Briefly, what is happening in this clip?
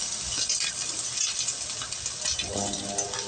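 Bacon sizzling steadily in a frying pan, with wooden spatulas scraping and turning the strips.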